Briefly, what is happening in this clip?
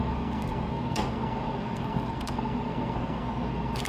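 Kitchen clatter: scattered sharp clinks and knocks of stainless trays and wire racks being handled, over a steady hum.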